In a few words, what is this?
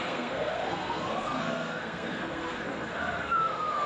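siren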